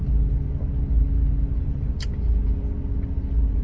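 Steady low rumble and faint hum of a car idling, heard from inside the cabin, with one short click about two seconds in.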